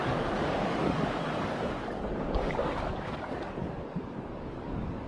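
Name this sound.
river water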